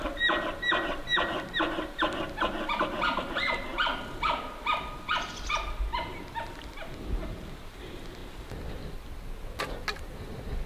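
Bull elk chuckling after a bugle: a long run of short, rhythmic grunts, about three a second, that fades out over about seven seconds. Two sharp clicks come near the end.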